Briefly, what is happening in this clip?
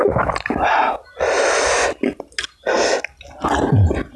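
A person chewing and crunching food close to clip-on microphones.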